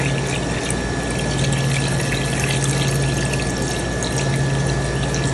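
Salt brine poured from a plastic jug in a thin, steady trickle into a stainless steel pan over fish fillets, with a steady low hum underneath.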